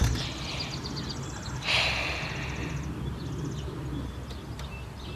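A door bangs shut once, a sharp knock with a low thud, followed about two seconds later by a brief rustling scrape, over faint outdoor background.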